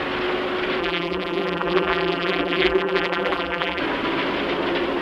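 Concrete pump running: a steady mechanical noise with a constant low hum, with no distinct strokes or changes.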